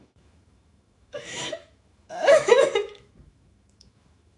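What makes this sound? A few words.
door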